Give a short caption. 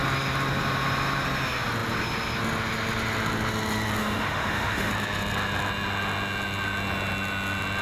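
RC model airplane's motor and propeller, heard close up from the onboard camera and running at a steady pitch.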